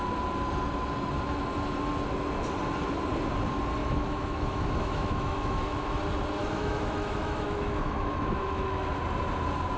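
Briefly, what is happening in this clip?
Sur Ron Light Bee X electric dirt bike riding along, its electric motor and drive giving a steady high whine that drifts slightly in pitch with speed, over a constant rumble of wind and tyres.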